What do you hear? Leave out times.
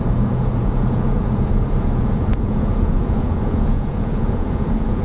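Seat Leon being driven at a steady pace: a constant low rumble of engine and tyre noise with no clear change in speed or engine pitch.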